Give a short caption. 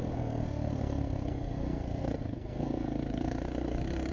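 Suzuki DR-Z125 pit bike's single-cylinder four-stroke engine being ridden, revving up and dropping back again and again as the rider accelerates and shifts.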